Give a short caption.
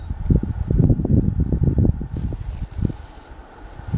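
Wind buffeting the microphone in irregular low bursts.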